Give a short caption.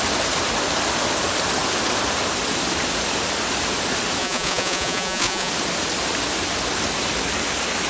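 Water in a rocky mountain valley pouring and rushing over falls.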